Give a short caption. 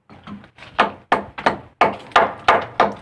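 Rapid, regular knocking.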